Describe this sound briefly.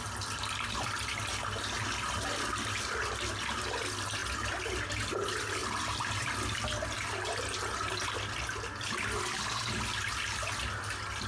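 Tap running into a bathroom sink while shaving lather is rinsed off a face, with louder splashes now and then.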